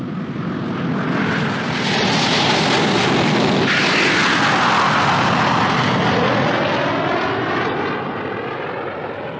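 Jet aircraft flying past: a roar that builds, is loudest around the middle with a sweeping, shifting tone, then fades away.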